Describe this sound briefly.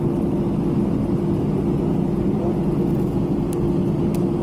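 Jet airliner's engines running at idle during taxi, heard inside the passenger cabin as a steady hum with two held tones over a low rumble.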